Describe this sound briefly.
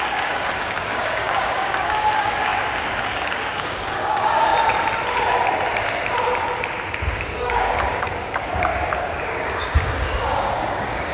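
Spectators' indistinct voices and clapping between table tennis points, with a few light clicks.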